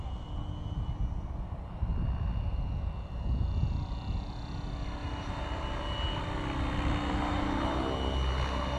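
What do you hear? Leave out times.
Align T-Rex 550E electric RC helicopter flying, its Kontronik Pyro brushless motor and rotor giving a steady high whine over a lower rotor hum.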